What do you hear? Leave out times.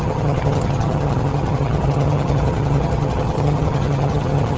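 The fishing boat's engine running at a steady pace, a low, even drone with no change in speed.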